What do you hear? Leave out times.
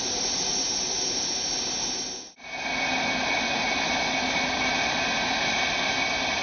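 Steady jet-engine whine from a taxiing airliner.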